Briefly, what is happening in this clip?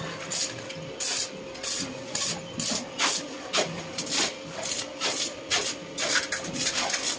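Metal being worked by hand.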